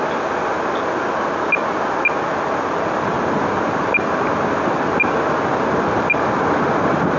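Five short, high-pitched beeps at uneven intervals over a steady outdoor background hiss.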